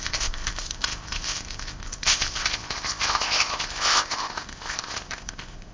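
Foil wrapper of a trading-card pack being torn and crumpled by hand: a run of crinkling, loudest a little after two seconds in and again around four seconds in, dying away near the end.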